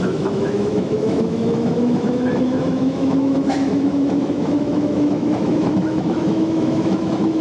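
London Underground train moving along a station platform: its traction motors whine, the whine rising in pitch as the train gathers speed, over the rumble of wheels on the rails and a few clicks.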